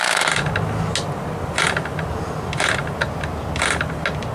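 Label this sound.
model engine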